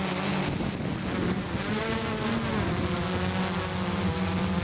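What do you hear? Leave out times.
Gaui 330X quadcopter's four brushless motors and propellers whining in flight, heard close up from the aircraft itself. Several steady tones rise and fall a few times as the motors speed up and slow down.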